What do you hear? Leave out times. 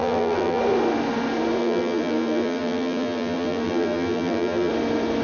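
Electric motor and propeller of an FPV model plane in flight, picked up by its onboard microphone: a steady drone at one pitch under a wavering rush of wind.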